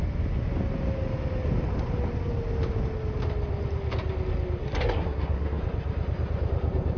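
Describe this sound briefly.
Heavy wind buffeting on the microphone of a Suzuki M50 V-twin motorcycle riding at road speed.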